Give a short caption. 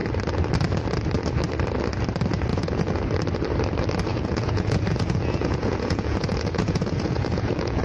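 Fireworks going off without pause: a dense run of pops and crackles over a steady rumble.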